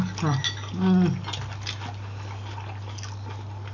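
A couple of short voiced sounds from a person at the table in the first second and a half, then quiet eating with faint spoon and plate clicks over a steady low hum.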